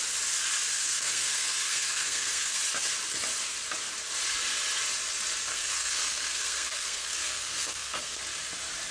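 A pork and vegetable stir-fry sizzling in a nonstick pan while a wooden spatula stirs and tosses it. A few light knocks of the spatula against the pan come through the steady sizzle.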